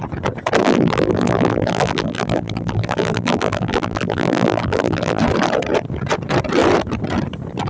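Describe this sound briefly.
Passenger train running, heard through an open carriage window: a loud, steady rumble with wind buffeting the microphone and frequent sharp knocks of track clatter.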